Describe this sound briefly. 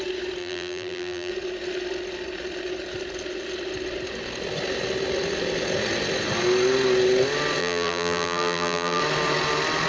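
Countertop blender motor running steadily, puréeing chopped potatoes with milk, eggs and olive oil.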